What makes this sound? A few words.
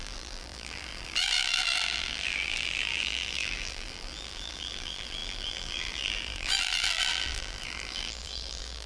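parakeet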